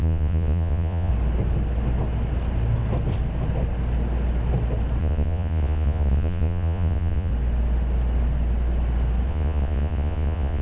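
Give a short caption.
Interior running noise of an N700A Shinkansen Green car in motion: a steady low hum and rumble with the rolling noise of the wheels, holding even throughout.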